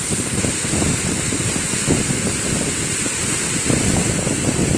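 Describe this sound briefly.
Water of a waterfall cascade rushing steadily over rocks, with gusty wind buffeting the microphone underneath.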